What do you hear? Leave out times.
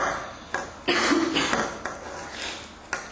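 Handling noise from a headset being put on and adjusted.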